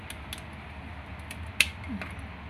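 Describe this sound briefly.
Kitchen scissors snipping and cracking through a steamed lobster's shell: a string of sharp, irregular clicks and snaps.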